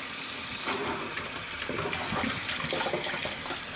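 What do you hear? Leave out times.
Water running from a tap into a stainless steel sink while a metal muffin tin is scrubbed and rinsed in soapy water, with scattered knocks and clatters of the tin against the sink.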